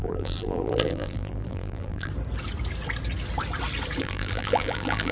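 Water poured from a plastic bucket into the stainless-steel hopper of a Taylor C712 soft-serve machine: a steady splashing rush that starts about half a second in, with bubbling plops in the second half as the hopper fills for its rinse.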